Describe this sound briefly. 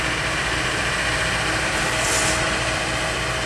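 Manitou MRT 1850 rotating telehandler running, its diesel engine and hydraulics working the boom, with a steady whine over the engine hum.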